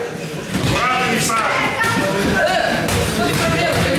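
Kickboxing strikes landing on gloves and body, about five sharp thuds, over short shouted calls from people around the ring.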